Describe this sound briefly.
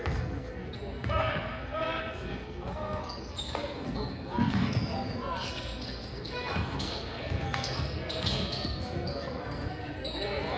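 Basketball dribbled on a hardwood gym floor, with short high sneaker squeaks and voices from players and spectators, in a large gym's echo.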